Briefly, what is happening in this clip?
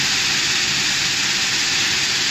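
Steady machine noise of air and fans from a Roastinstep electric continuous coffee roaster, with a low hum underneath.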